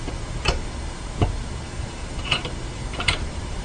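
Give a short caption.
Valve spring compressor being cranked down on a valve spring in a BMW 323i cylinder head.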